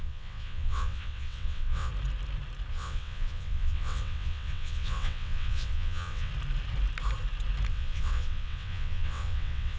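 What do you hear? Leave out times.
Mountain bike ridden fast down a dirt and gravel track: tyres crackling over loose stones and the bike rattling, under heavy wind rumble on a GoPro Hero 4 microphone.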